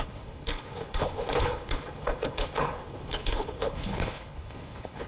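Irregular light clicks and taps of the net shelf's rods being fitted into the camping table's aluminium frame. They are thickest about a second in and die away about four seconds in.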